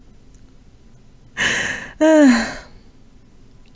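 A person's sigh: a breathy rush of air about one and a half seconds in, then a short voiced exhale falling in pitch.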